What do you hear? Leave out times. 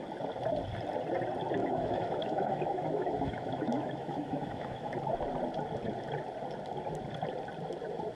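Scuba diver's breathing heard underwater through a GoPro housing.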